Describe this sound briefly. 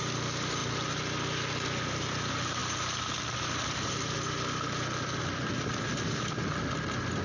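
Motorcycle engine running as it is ridden along a road, with steady road and wind noise.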